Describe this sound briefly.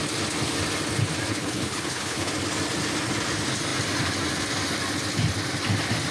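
Granite crushing plant machinery running steadily: a constant mechanical hum with a held tone, under irregular low knocking and clatter, with a few sharper knocks.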